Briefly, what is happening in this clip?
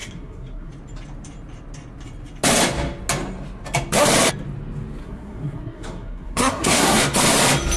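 Pneumatic impact wrench firing in a series of short rattling bursts on the hub of a brake disc clamped in a vise.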